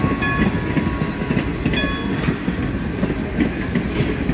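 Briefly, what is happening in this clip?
Steam-hauled passenger train rolling past, a steady rumble and clatter of wheels on rail.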